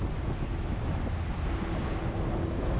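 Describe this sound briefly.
Wind buffeting the microphone and sea water rushing and splashing along the hull of a boat at sea, over a steady low hum.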